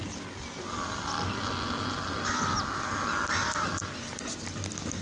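Crows cawing several times over a low rumble. A few sharp clicks come in the second half, the loudest a little past halfway.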